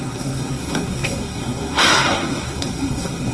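A woman's breathy exhale, a word half-whispered on the breath about one and a half seconds in, over quiet room tone with a few faint clicks.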